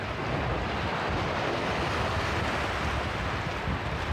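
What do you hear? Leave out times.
Small surf breaking and washing up over a flat sandy beach: a steady hiss of foaming water that swells and eases, with wind buffeting the microphone in low rumbles.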